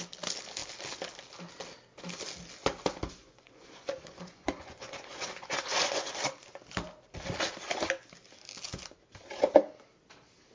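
Plastic shrink wrap crinkling and tearing as it is ripped off a box of trading cards, with the cardboard box handled and opened, and a louder knock near the end.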